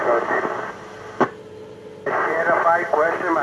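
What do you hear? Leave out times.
Amateur FM radio reception of the International Space Station's onboard FM repeater during a pile-up: several stations' voices come through over one another, thin and too garbled to follow, with hiss.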